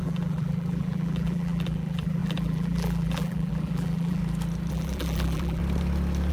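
Motor scooter riding along a rough, patched country lane: a steady engine and low rumble, with a few short knocks. About four and a half seconds in, the rumble deepens and grows louder.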